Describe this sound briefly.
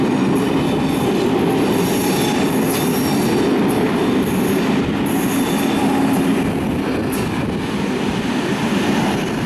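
Corail Téoz passenger coaches rolling past behind a BB 22200 electric locomotive as the train arrives at a station: a steady rumble of wheels on rail, with repeated sharp clicks as the wheels cross rail joints.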